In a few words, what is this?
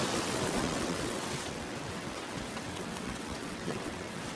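ocean surf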